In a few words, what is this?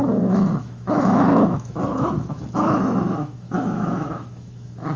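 dog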